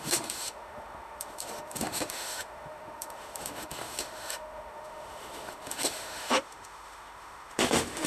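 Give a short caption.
A cucumber being sliced with a folding knife on a metal plate.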